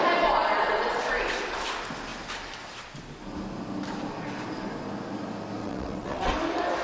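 Indistinct voices talking in a large hall, with a single low thump about six seconds in.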